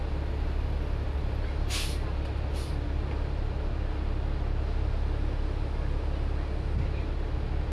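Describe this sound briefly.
Neoplan transit bus engine idling with a steady low hum.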